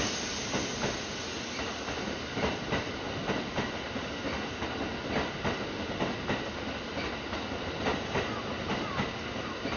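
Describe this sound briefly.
Kintetsu 23000-series Ise-Shima Liner limited express passing through the station, its wheels clacking steadily over the rail joints.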